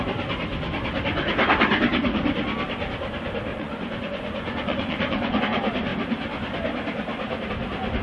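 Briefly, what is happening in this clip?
Steam locomotive 60163 Tornado, an A1 Pacific, working a train up a 1 in 60 climb, heard from across the cove. Children shout and call on the beach over it.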